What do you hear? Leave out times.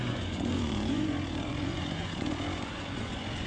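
Dirt bike engine revving up and down as it is ridden.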